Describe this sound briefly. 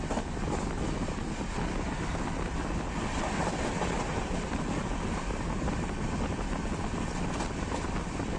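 Steady running noise of the Bhopal weekly express passenger train on the move, with wind buffeting the microphone.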